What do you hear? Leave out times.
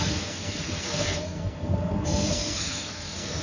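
DeVilbiss gravity-feed spray gun hissing as its compressed air atomises clear coat, the hiss rising and falling in level as the gun moves.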